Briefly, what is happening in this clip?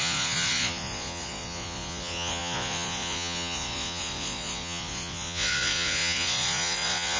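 Handheld rotary grinder with an abrasive stone bit grinding the aluminium of a motorcycle crankcase to port it, the motor's pitch wavering as the bit bears on the metal.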